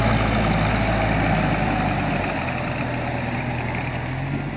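Farm tractor's engine running steadily. Its deep note shifts and eases a little about halfway through.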